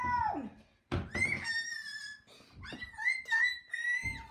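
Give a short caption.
A high-pitched voice screaming and squealing in bursts without clear words.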